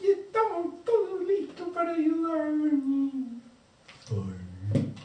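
A performer's character voice for a puppet: one long, drawn-out wordless vocal that slides slowly down in pitch, then a short, low vocal sound near the end.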